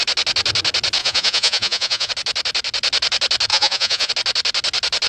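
Ghost-hunting spirit box sweeping through radio stations: choppy static pulsing about ten times a second, with a short break near the end.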